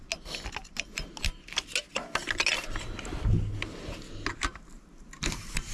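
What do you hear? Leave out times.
Metal clicks and clinks of air-hose fittings and quick couplers being handled and hooked to a cylinder leakage tester.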